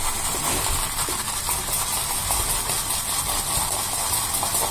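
A wet boar-bristle shaving brush (Omega 81151) swirled on shaving soap in a lathering bowl, a soft steady crackle of bristles and forming lather. There is a sharp click near the end.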